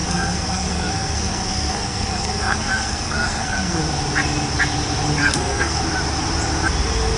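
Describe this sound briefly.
Ducks and geese calling.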